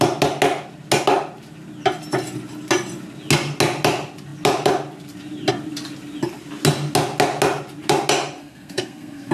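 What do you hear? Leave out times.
Cleaver chopping lemongrass and herbs on a chopping board over a wooden block.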